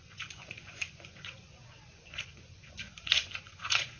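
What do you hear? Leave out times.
Close-miked eating: wet chewing and mouth clicks throughout.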